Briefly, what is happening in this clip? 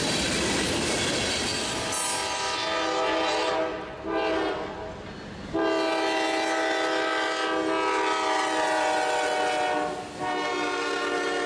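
A freight locomotive horn, on the lead GE C44-9W, sounds several blasts at a grade crossing.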